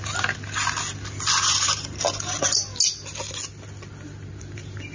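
Handling noises around a plastic milk bottle: short rustling scrapes and one sharp knock about three seconds in, over a low steady hum.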